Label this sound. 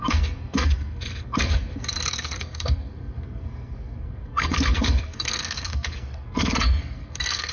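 recoil starter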